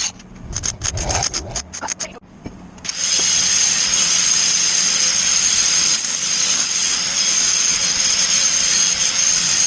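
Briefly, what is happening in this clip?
A welder's arc on steel strut channel.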